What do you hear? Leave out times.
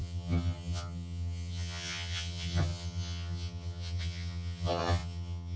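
Dishes being washed by hand in water: water sloshing and splashing in metal bowls, with scattered clinks and knocks of metal dishware.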